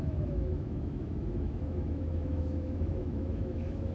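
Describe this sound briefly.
City bus cabin noise: a steady low engine and road rumble with a faint wavering whine from the drivetrain.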